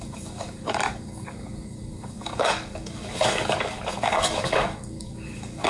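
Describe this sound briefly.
Plastic drill bit cases and the steel bits in them being handled.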